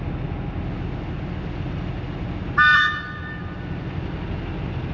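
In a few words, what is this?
railcar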